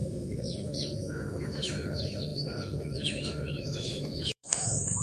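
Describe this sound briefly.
Many small birds chirping: short, quick, falling calls one after another.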